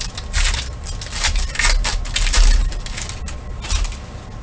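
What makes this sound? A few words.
card pack wrapper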